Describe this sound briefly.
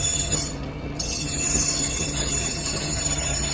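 Electric bench grinder running with a steel bolo blade pressed against its wheel.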